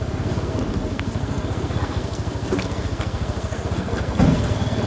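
An engine idling steadily, with an even, rapid low pulse. A brief, louder low sound comes about four and a half seconds in.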